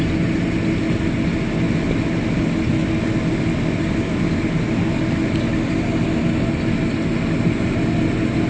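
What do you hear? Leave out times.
Steady mechanical hum with a low drone of several held tones, unchanging throughout.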